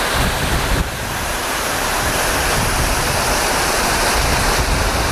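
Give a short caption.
Tall waterfall's steady, loud rush of falling water, with wind rumbling unevenly on the microphone.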